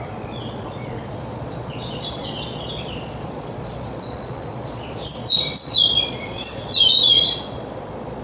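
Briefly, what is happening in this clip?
Wild songbirds singing in woodland.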